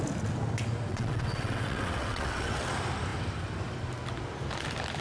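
Plastic snack bags on a wire display rack rustling and crinkling as they are handled, with a few sharp clicks and a denser patch of crinkling near the end. A steady low rumble of street traffic runs underneath.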